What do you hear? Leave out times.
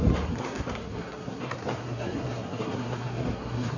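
Rumble and rattling of a moving vehicle.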